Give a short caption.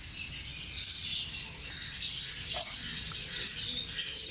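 Domestic pigeons cooing in a loft.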